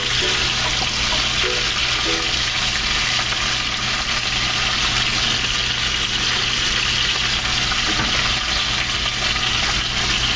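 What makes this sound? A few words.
frying fish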